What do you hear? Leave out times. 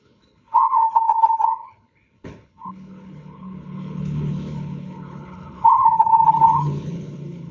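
Local crossbred zebra dove (perkutut) cooing.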